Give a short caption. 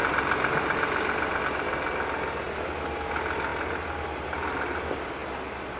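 Heavy diesel earthmoving machinery running: a steady engine drone with a fast, even pulsing.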